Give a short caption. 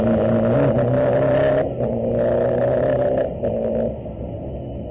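Rally car engine at high revs, its pitch climbing and dropping as it accelerates and shifts gear.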